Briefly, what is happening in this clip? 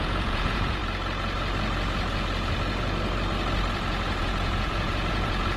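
Ford 7.3-litre Power Stroke V8 turbo-diesel running steadily at idle.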